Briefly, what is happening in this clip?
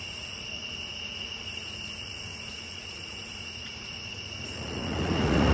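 Crickets chirping: a quiet, steady high trill.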